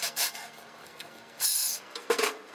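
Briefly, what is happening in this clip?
Electric drill boring through thin-walled steel square tubing.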